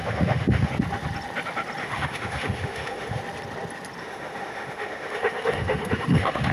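A dog panting faintly in quick short breaths, growing louder near the end.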